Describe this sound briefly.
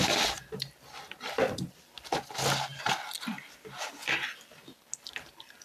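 Close-up eating sounds: fried chicken being handled and chewed.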